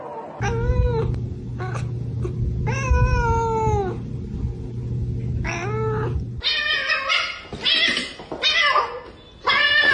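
A calico cat meowing up at its owner for food: three drawn-out meows, the middle one long and falling in pitch. After a cut, another cat gives four shorter, higher meows about once a second.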